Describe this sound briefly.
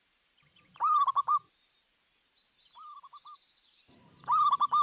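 Zebra doves cooing.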